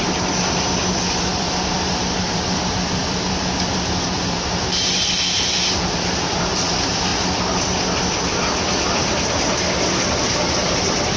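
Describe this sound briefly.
Tissue paper production machinery running with a loud, continuous mechanical noise and a steady hum.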